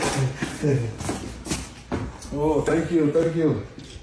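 Men talking, indistinctly, in two stretches with a short gap between.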